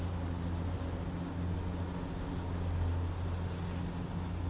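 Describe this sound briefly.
Outboard motors of a center-console boat running steadily underway at cruising speed, a low engine drone over the rush of water and wind.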